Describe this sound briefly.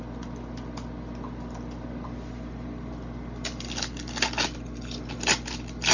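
Foil wrapper of a Panini Prizm basketball card pack being torn open and crinkled.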